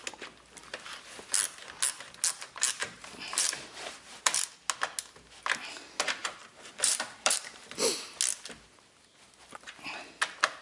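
Socket ratchet clicking in irregular runs of sharp ticks as a mounting bolt is turned down.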